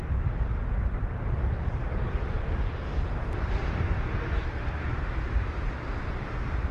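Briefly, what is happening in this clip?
Outdoor ambience dominated by low engine noise.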